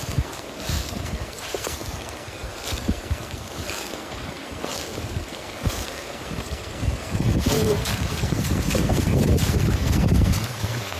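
A small brook's water running in a steady wash, with scattered light knocks and a stretch of louder low rumbling from about seven and a half to ten and a half seconds in.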